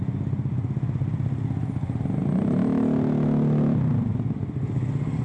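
Engines of road traffic running close by, loud and steady. About two and a half seconds in, one engine rises in pitch as it revs up, holds, then drops away again near the end.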